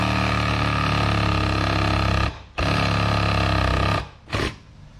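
Chinese cordless reciprocating saw with a Bosch wood blade cutting through a chengal hardwood plank, running steadily and without trouble. It stops briefly about two and a half seconds in, runs again, and cuts off a little after four seconds, followed by one short blip of the trigger.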